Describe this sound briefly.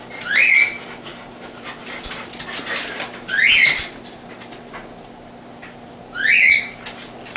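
A dog whimpering.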